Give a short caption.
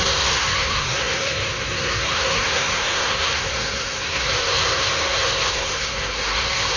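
Hand-held electric drill turning a cutter in a valve seat of a Bedford truck diesel cylinder head.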